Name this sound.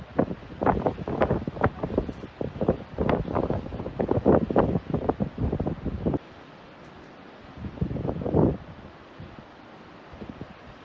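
wind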